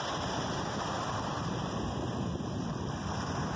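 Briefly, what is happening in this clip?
Small waves of a calm sea washing onto a sandy beach: a steady rush that swells gently now and then, with wind rumbling on the microphone.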